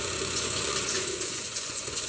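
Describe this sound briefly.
Light dump truck's diesel engine running steadily under load, driving the hydraulic hoist as the loaded bed tips and the soil slides out.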